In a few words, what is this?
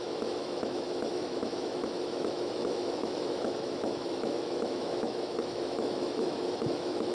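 marker pen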